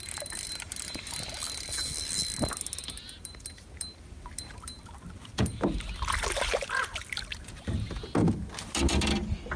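A fishing reel being cranked with a faint whirring whine. A small largemouth bass then splashes at the surface as it is brought to the boat, with loud knocks and splashing near the end as it is landed.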